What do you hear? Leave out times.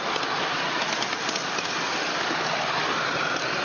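A 5-inch gauge Polly 5 live-steam locomotive running along the track, its steam exhaust and wheels on the rails making a steady, loud noise close by.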